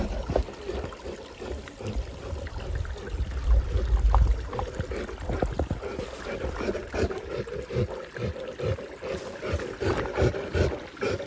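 Small rocky brook trickling steadily over stones. There are low rumbles near the start and around the middle, and scattered soft clicks in the second half.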